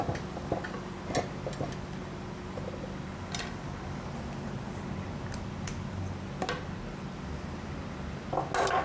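Hand tools handled and set down on a steel bar and wooden bench: scattered light metallic clinks and taps, the loudest cluster about eight and a half seconds in, over a steady low hum.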